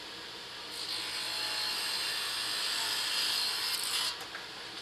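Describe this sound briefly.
Table saw cutting a small block of HDPE plastic.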